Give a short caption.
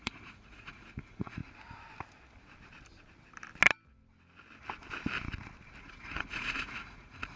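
Bare branches and twigs scraping, snapping and knocking against an aluminium bass boat and its gear as the bow is pushed into brush along the bank, with irregular rustling and sharp knocks.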